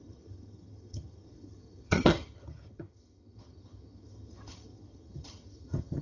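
A kitchen knife set down on a wooden cutting board with a sharp clatter about two seconds in, among a few lighter knocks. Near the end come two dull thumps as a watermelon half is handled on the board.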